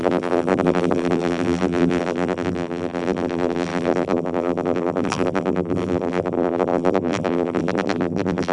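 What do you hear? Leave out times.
Heavy diesel construction machinery, dump trucks and an excavator, running with a steady rattling noise and a few sharp clanks.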